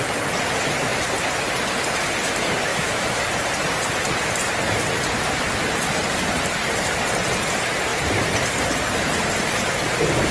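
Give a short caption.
Heavy rain falling steadily, with low thunder rumbles swelling up a few times.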